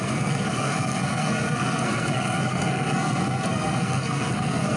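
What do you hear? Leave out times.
Steady low hum and rush of a Pit Boss pellet grill running with its lid open, with a few light clicks.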